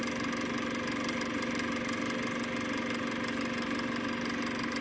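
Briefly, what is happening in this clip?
Steady machine running noise: a constant hum with a whir and hiss above it, unchanging throughout.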